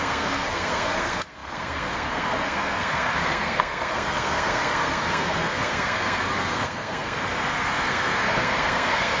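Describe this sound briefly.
Road traffic: cars passing through a town intersection, a steady wash of tyre and engine noise.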